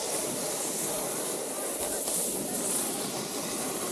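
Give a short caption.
Snowboard edges scraping and carving over groomed snow, with wind rushing over the action camera's microphone from riding at speed.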